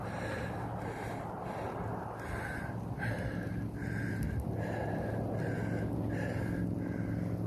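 A cyclist breathing hard in a steady rhythm, a little over one breath a second, over the steady rumble of bicycle tyres on asphalt and wind on the microphone.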